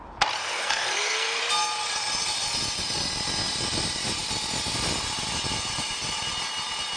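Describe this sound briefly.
Evolution 1500-watt sliding mitre chop saw cutting through 50 mm mild-steel box-section tube, the blade grinding through the metal. It runs in several cuts.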